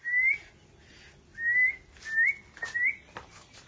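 Four short rising whistles, each under half a second, from a person whistling, with a few sharp clicks among the later ones.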